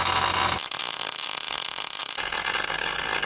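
Stick welding: the electric arc crackling and sizzling steadily as the rod burns against steel plate, changing abruptly about half a second in and again near the end.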